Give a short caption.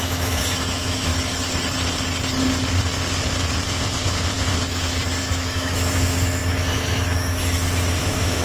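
A 1983 Evinrude 70 hp two-stroke outboard running steadily at high speed, with an even drone and no change in pitch. It is running strong on a fresh set of spark plugs, its lost full-throttle power restored.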